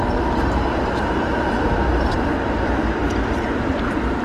Sound effects > Vehicles
Uniform audio of bus moving, recorded with iphone 8
driving, vehicles